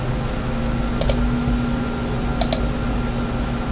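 Computer mouse button clicks: two quick double clicks about a second and a half apart, over a faint steady hum.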